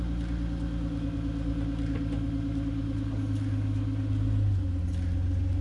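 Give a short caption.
Hyundai Genesis Coupe 3.8 V6 cold-starting.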